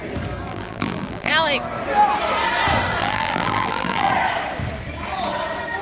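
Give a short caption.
Basketball game sound on a hardwood court: a ball dribbling and players and spectators calling out throughout.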